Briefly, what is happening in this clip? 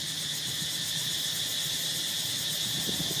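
Steady chorus of insects, a constant high-pitched drone.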